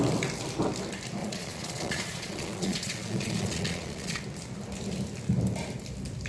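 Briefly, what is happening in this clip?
Rain falling steadily, many small drops pattering.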